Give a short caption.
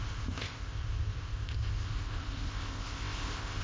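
Small knife chopping dulse seaweed on a paper plate.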